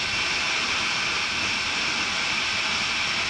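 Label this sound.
motorbike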